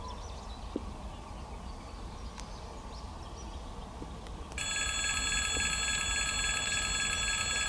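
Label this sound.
crossing bell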